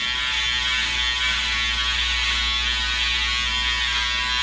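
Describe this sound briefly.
Electric hair clippers buzzing steadily as they cut a man's close-cropped hair.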